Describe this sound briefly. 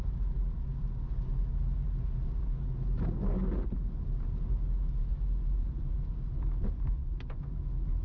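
Car cabin noise while driving in the rain: a steady low rumble of the car on a wet road.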